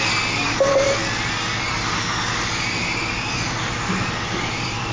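Kyosho Mini-Z 1/28-scale electric RC cars racing, their motors whining and rising and falling in pitch. A short tone sounds about a second in.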